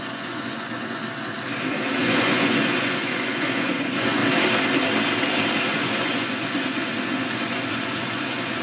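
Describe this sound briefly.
Boxford metal lathe running with the spindle turning.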